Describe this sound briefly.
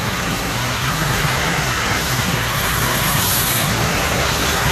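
Street traffic: a steady hum of passing motorbikes and cars.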